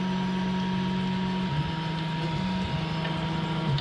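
MPCNC 3D printer running a print: its stepper motors hum at a low pitch that steps up and down as the print head changes speed, over the steady whir of cooling fans.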